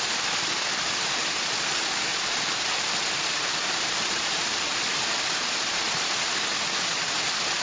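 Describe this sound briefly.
Small waterfall pouring down a rock face and splashing onto the rocks below: a steady, unbroken rush of water with a hissing top.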